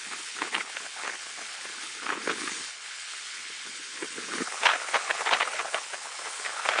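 Dry leaves and brush crackling and rustling close to the microphone in short, irregular snaps, busiest in two clusters in the second half.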